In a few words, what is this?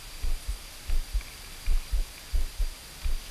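thumps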